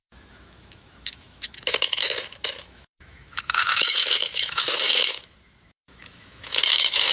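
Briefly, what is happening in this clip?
Tumbled crystal stones, cube stones and small silver rings and charms poured by hand into a bowl full of stones, clattering and clinking. The pouring comes in several separate bursts.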